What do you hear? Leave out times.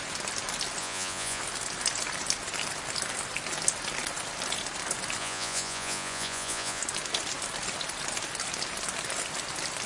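Steady rain falling into a shallow puddle.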